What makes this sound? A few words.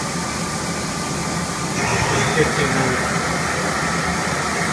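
machining center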